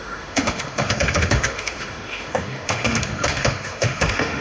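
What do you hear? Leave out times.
Typing on a computer keyboard: irregular key clicks in short runs, with brief pauses between them.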